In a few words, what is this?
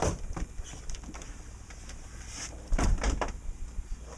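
book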